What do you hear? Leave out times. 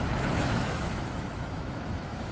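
Ocean surf breaking on a sandy beach.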